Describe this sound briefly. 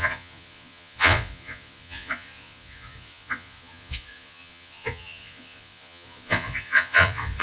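Scattered light clicks and knocks from handling at the rim and inside of a top-load washing machine's drum.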